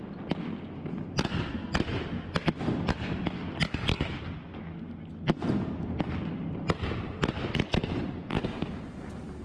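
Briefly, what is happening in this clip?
Consumer fireworks going off at close range.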